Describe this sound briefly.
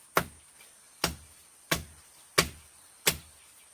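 Repeated chopping.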